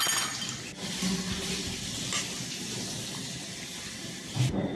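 Cream-and-mushroom sauce simmering in a stainless steel sauté pan over a gas flame with a steady sizzling hiss. A sharp clatter comes just after the start and a lighter knock a little over two seconds in. The hiss drops away near the end.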